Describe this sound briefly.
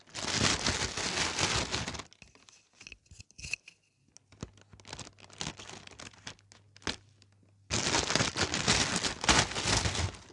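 A clear plastic bag crinkling and rustling in irregular bursts as it is worked off a rack power amplifier.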